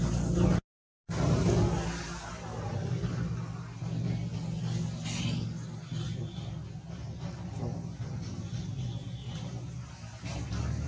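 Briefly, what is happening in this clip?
A motor vehicle engine running with a steady low hum.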